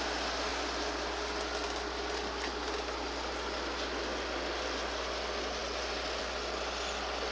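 Passenger train rolling past at close range, a steady rumble of wheels on rail: first the dome passenger cars, then the EMD E8A diesel locomotive pushing at the rear.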